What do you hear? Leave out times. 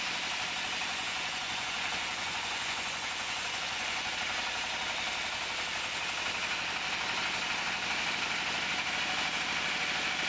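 Large band sawmill running steadily with an engine-like drone as a teak log is pushed through its blade.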